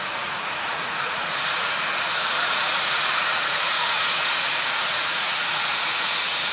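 Twin-engine widebody jet airliner taking off at take-off thrust: a steady, loud rush of jet engine noise that swells slightly about two seconds in as the aircraft lifts off and climbs away.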